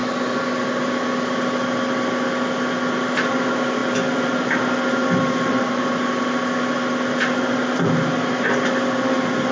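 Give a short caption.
Powered-up Daewoo Puma 15 CNC lathe humming steadily at idle, a held machine drone with several steady tones, broken by a few scattered sharp clicks.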